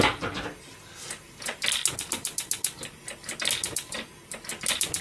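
Metal cookware on a gas stove: a sharp knock, then a rapid, irregular run of sharp metallic clicks and taps lasting about four seconds.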